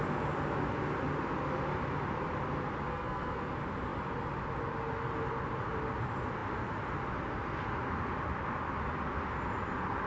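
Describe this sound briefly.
Steady rumble of a diesel-hauled passenger train moving away.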